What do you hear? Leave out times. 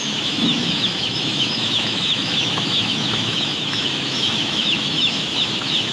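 Many day-old chicks peeping all together, a dense chorus of short, high, falling cheeps overlapping without a break.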